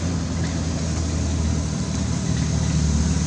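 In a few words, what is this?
engine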